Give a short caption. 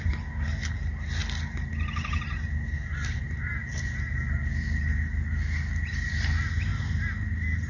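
Footsteps and phone handling while walking across a lawn: scattered soft thumps and clicks over outdoor ambience. A steady high-pitched tone runs underneath, with a few faint bird calls.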